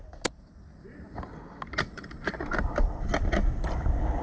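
A single sharp crack from a VSR-10 spring-powered airsoft sniper rifle firing, followed about a second later by a run of irregular clicks and knocks.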